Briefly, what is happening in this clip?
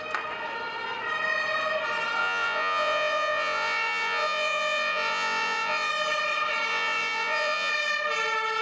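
Emergency vehicle sirens.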